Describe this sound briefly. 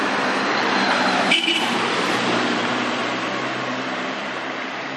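A road vehicle passing by.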